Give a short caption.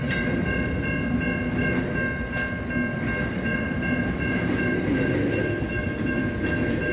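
Container freight train's wagons rolling past at a level crossing: a loud steady rumble with occasional wheel clunks, over several steady ringing tones from the crossing's alarm bells.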